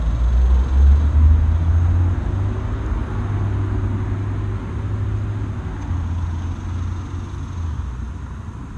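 Low rumble of a passing motor vehicle, with a faint engine hum that comes up a couple of seconds in and fades out near the end.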